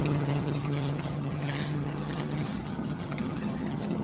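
Engine and road noise of a moving car heard from inside the cabin: a steady low drone under an even rush of tyre and wind noise.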